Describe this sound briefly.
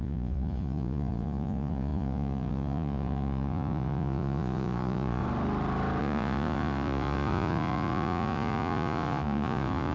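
Carbureted 1965 Ford Mustang Fastback's engine heard from inside the cabin while driving.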